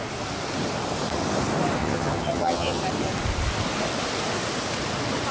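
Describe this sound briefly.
Steady wash of surf breaking on the shore, mixed with wind, under faint distant voices.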